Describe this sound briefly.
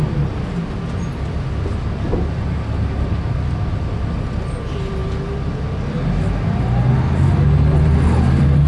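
A 2005 New Flyer D40LF transit bus running: its Cummins ISL inline-six diesel and ZF Ecomat II automatic transmission, with a whine that rises and falls in pitch.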